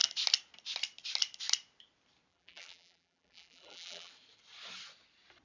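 A spray bottle squirted about ten times in quick succession, then a paper towel wiped along the clear plastic rail of a paper trimmer in two longer strokes, cleaning off dust.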